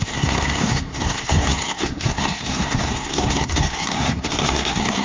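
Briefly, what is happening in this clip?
Wood lathe spinning a laminated wooden blank at about 420 rpm while a hand-held gouge cuts into it, a steady scraping hiss of shavings.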